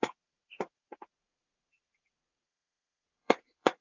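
Computer mouse clicking: a few sharp clicks in the first second or so, some in quick press-and-release pairs, then a louder pair of clicks near the end.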